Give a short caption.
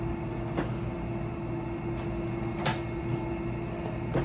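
Steady drone of road-construction machinery from outside, with a few light clicks and knocks from clothes hangers and garments being handled.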